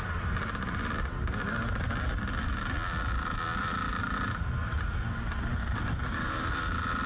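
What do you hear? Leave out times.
Kawasaki KDX 220 two-stroke single-cylinder dirt bike engine running continuously, its revs rising and falling with the throttle while riding a rough trail, heard close from a camera on the bike, with heavy low rumble from wind and the ride.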